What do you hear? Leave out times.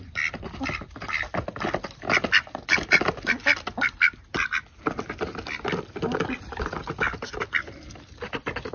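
Domestic ducks quacking while ducks and chickens feed from a plastic trough feeder, with many short clicks and taps of bills and beaks against the feeder and grain.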